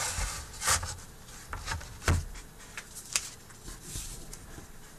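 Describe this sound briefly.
White colored pencil rubbing and scratching on paper while shading.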